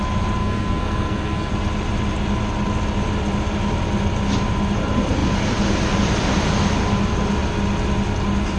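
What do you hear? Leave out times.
Strépy-Thieu boat lift machinery running.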